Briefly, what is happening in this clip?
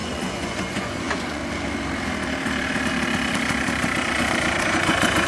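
Yamaha Blaster ATV's single-cylinder two-stroke engine running as the quad is ridden on a dirt trail. It grows louder as the quad comes close.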